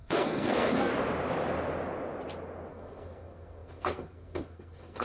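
One loud shot from a DPMS M4-style AR-15 carbine, its report echoing and dying away over about two seconds. Three light clicks near the end.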